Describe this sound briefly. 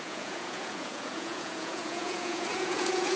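Brushless electric motor of a radio-controlled jetski whining at speed over a steady hiss, growing louder as it approaches.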